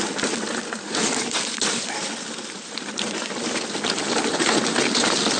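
Steel hardtail mountain bike riding over rocky, gravelly singletrack: tyres crunching on stones, with a steady clatter of knocks and rattles from the bike. It eases off a little around the middle, then picks up again.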